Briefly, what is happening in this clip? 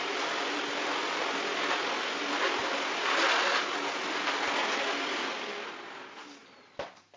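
Canister vacuum cleaner running as its floor head is pushed over a rug and floor.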